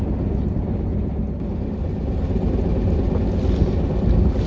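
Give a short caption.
A boat engine running steadily with a low hum.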